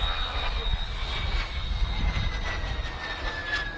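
Morane-Saulnier MS.760 Paris twin-jet's Turbomeca Marboré turbojets in a flypast: a steady low rumble under a high whine that slowly falls in pitch as the jet passes.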